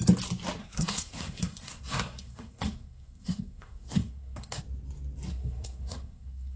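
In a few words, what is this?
slime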